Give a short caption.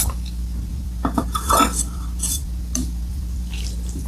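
Wooden chopsticks and ceramic tableware being handled.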